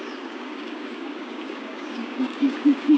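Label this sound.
owl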